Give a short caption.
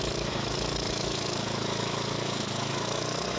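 Small mini-motorcycle engine running with no air filter fitted while its carburettor is adjusted with a screwdriver.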